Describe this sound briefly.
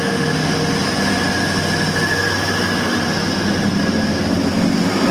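Hull Trains Class 180 'Adelante' diesel multiple unit approaching and drawing into the platform.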